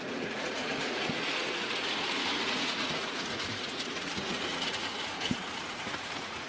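OO gauge model trains running past on the layout: a steady whirring hiss of motors and wheels on the rails, with faint small ticks. It grows loudest about two and a half seconds in as a train passes close by, then eases off.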